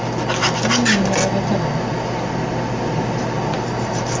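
Kitchen knife slicing raw sea bream for sashimi on a plastic cutting board: a few quick scraping cuts from about half a second to one and a half seconds in, and more starting near the end, over a steady background hum.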